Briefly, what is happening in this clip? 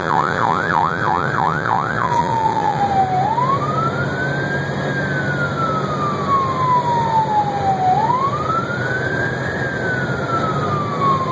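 Rescue truck's siren heard from inside the cab while responding with lights and siren.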